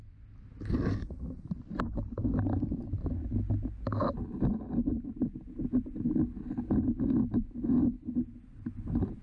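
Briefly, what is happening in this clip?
Muffled underwater rumble and sloshing heard through a GoPro's waterproof housing on a poke pole, with frequent knocks and scrapes as the pole is worked between rocks.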